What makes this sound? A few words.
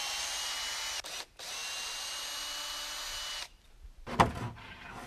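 drill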